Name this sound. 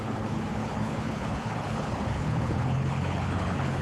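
diesel locomotive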